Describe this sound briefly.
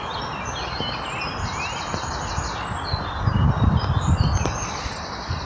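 Small birds chirping and calling over a steady outdoor background hiss.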